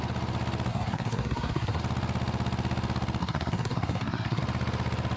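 Ursus C-330 tractor's two-cylinder air-cooled diesel engine running steadily under way, heard from the driver's seat, with an even, fast firing beat.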